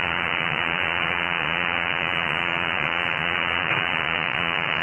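Steady hiss of band noise from an Icom IC-7610 transceiver's receiver, tuned to upper sideband on the 17-metre band, with no station answering the CQ call. The hiss is narrow, with nothing above about 3 kHz where the receive filter cuts it off.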